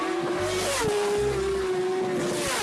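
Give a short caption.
Racing motorcycles passing one after another at full speed on a wet road, each engine's pitch dropping as it goes by, over a steady hiss of spray.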